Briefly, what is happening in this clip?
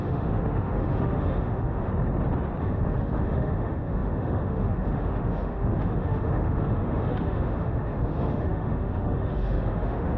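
Wind buffeting the microphone of a handlebar camera on a moving bicycle, a steady low rushing.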